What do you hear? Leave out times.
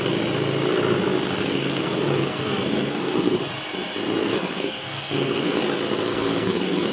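Electric hand mixer running steadily.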